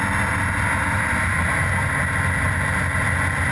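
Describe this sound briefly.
Honda Gold Wing GL1800's flat-six engine running at cruising speed, its note shifting slightly a few times, under a steady rush of wind and tyre noise on wet pavement, heard from a camera mounted on the motorcycle.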